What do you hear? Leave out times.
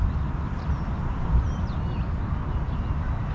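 Small birds chirping over a steady low rumble.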